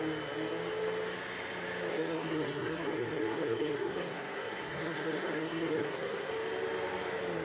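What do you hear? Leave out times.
Hoover Total Home Pet upright vacuum switched on and running with a steady whine while vacuuming cat litter from carpet.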